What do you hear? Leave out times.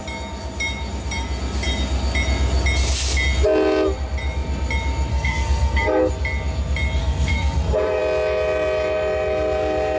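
Diesel freight locomotive pulling a rail train past, its engine rumbling low while the cars roll by. Its horn blows several times.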